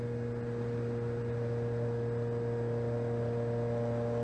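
The E-flite Cessna 150 RC plane's electric motor and propeller running steadily in flight, a steady hum with a noise of rushing air, heard close up from on board.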